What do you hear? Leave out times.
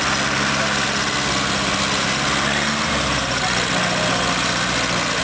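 Small tractor engines running under load, their engine speed stepping up and down as they work through a muddy obstacle course, with crowd chatter underneath.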